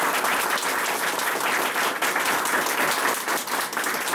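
A small group of people applauding: steady, dense hand-clapping.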